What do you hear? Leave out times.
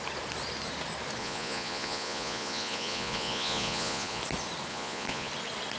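Steady outdoor ambience of a wet woodland with faint high chirps, broken by several sharp clicks at irregular intervals.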